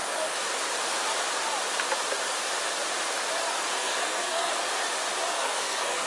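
Whitewater rapids rushing: a steady, even rush of churning river water with no breaks.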